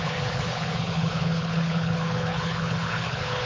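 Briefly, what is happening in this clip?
Jet engines of a Bombardier Global 5000 business jet running steadily: a constant whine over a low hum with a broad rushing noise. The sound swells gently in loudness a few times, and the whine's pitch stays level with no spool-up to take-off power.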